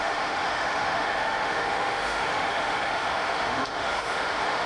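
Colchester Student 1800 lathe running steadily under power with the carriage power feed engaged. A short click and a brief drop in the sound come near the end, as a feed control is shifted.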